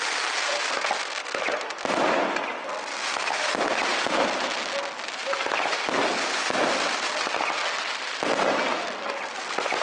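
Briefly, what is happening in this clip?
Aerial firework shells bursting in a dense, continuous barrage, many sharp bangs overlapping with a steady crackle.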